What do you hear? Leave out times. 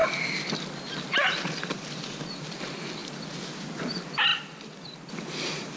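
Beagle baying on a rabbit's trail: short bawls in scattered bunches of two to four.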